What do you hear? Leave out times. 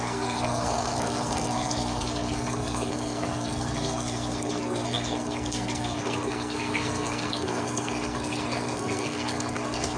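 Water trickling and bubbling into a fish tub, over a steady low hum.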